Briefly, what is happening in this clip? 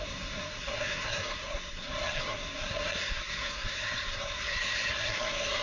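Wind rushing over an action camera's microphone.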